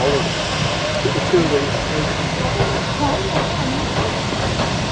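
Steady hiss of steam from a steam locomotive approaching slowly, with people chattering.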